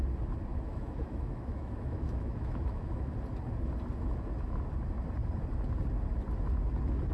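Mahindra Thar driving on a rough unpaved road: a steady low rumble of engine and tyres.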